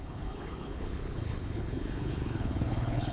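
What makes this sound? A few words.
bus engine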